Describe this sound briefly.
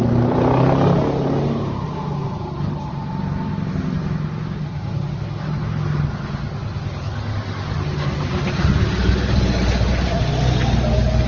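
Scania V8 diesel truck engine running.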